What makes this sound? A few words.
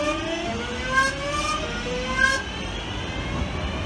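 electric train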